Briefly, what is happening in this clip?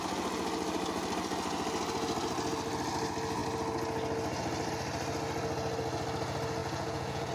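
Two-wheel power tiller's single-cylinder diesel engine running steadily under load as its rotary tiller works dry stubble soil.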